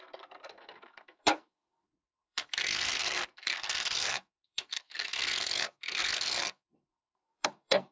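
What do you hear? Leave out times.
Small magnetic balls being handled. First comes a fine rattling clatter as loose balls are shuffled, with occasional sharp clicks.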